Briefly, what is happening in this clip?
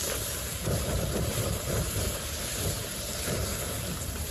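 Wind buffeting the microphone outdoors, a low rumble that comes in uneven gusts.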